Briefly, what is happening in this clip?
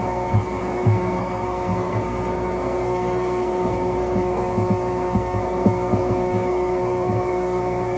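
Steady electrical hum made of several held pitches, over a low rumble with faint, irregular low thumps now and then.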